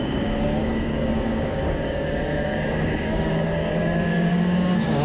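Several single-cylinder two-stroke Simson moped engines running at speed together, more than one engine note at a time. Near the end one note comes up louder and clearer.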